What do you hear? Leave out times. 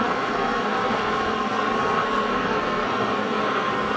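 Lodge & Shipley metal lathe switched on.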